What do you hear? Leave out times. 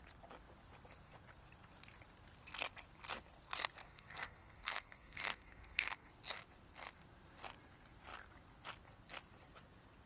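A person chewing crunchy food with the mouth close to the microphone.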